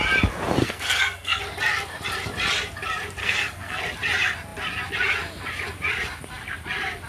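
Milk squirting from a cow's teats into a pot during hand milking, in rhythmic spurts about two a second. Birds call in the background near the start.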